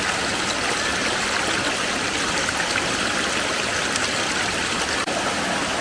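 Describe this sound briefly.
River water flowing steadily, a continuous even rush.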